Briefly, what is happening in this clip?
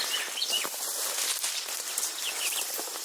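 Footsteps crunching and brush rustling as someone pushes on foot through dry grass and undergrowth, with short high chirps in the background.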